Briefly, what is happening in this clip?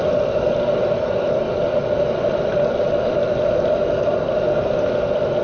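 Battered shrimp deep-frying in a wok of hot oil: a steady bubbling sizzle over a steady background roar.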